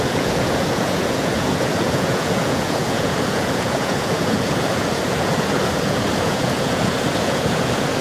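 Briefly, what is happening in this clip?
Small waterfall on a rocky upland beck: water rushing and splashing over the rocks in a steady, even roar.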